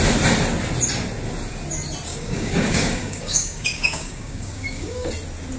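White-rumped shamas moving about a wire-mesh breeding aviary: rustling and wing flutters, scattered taps on perches and nest boxes, and a few short squeaky calls.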